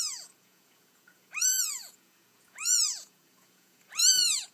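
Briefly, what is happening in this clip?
Kitten only a few days old mewing over and over.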